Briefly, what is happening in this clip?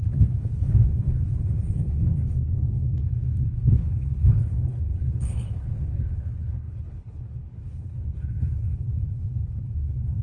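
Low rumble of a car's engine and tyres heard from inside the cabin while driving along a narrow lane.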